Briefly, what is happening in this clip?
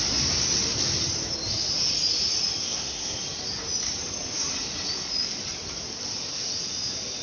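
Solapur–Kolhapur–Hyderabad Express passenger coaches rolling past along the platform: the steel wheels rumble on the rails under a steady high-pitched squeal.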